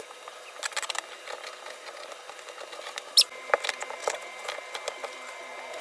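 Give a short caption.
Knife cutting onion and green bell pepper on a white cutting board: irregular sharp taps and clicks.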